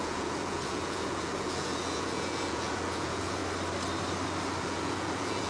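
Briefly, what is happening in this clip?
Truck engine running steadily while driving, heard from inside the cab with road noise: a constant low drone that does not change.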